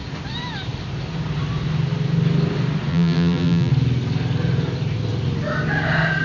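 A newborn kitten gives a short mew about half a second in, and a rooster crows for over a second near the end, its call falling slightly. A low steady hum runs underneath and swells in the middle.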